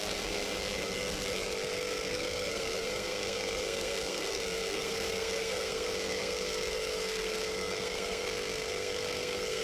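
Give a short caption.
Motorcycle engine running steadily and loud, its pitch holding nearly even with slight dips and rises.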